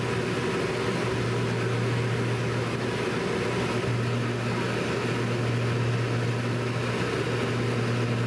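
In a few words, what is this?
aircraft engine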